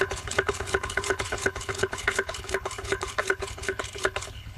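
Electric hand blender running in yogurt and water in a clay pot, churning it into lassi: a steady motor whine with rapid irregular clicking that cuts off near the end.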